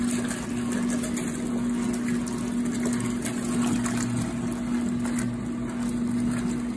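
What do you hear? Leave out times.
Compact single-tub portable washing machine running its wash cycle: the motor hums steadily while the agitator churns clothes in soapy water.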